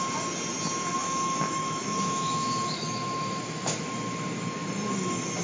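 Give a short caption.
Automatic car wash tunnel at work: water jets spraying and wash equipment running over a passing car, a steady rushing noise with a constant high whine.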